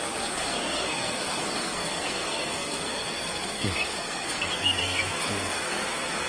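Insects trilling steadily in thin, high, pulsing tones over an even wash of outdoor background noise, with a few short falling chirps about four and five seconds in.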